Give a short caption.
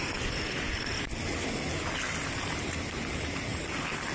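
Fish being shaken out of a nylon net onto wet ground.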